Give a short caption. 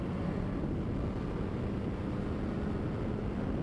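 Yamaha XJ6N's inline-four engine running steadily while the motorcycle is ridden, mixed with wind rushing over the microphone.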